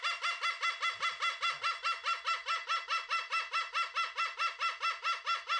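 A cockatoo calling in a fast, even run of short, harsh notes, about five or six a second, each note dropping slightly in pitch.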